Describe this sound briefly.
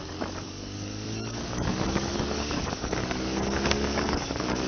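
BMW motorcycle engine pulling away from low speed, its pitch climbing in steps as it shifts up through the gears.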